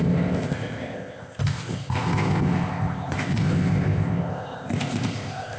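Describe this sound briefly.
Volleyballs being spiked and smacking onto the hard indoor court floor.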